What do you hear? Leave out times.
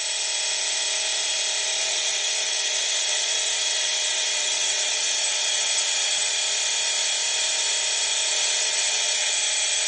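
The RC hydraulic excavator's electric motor and hydraulic pump running steadily with an even, high-pitched whine.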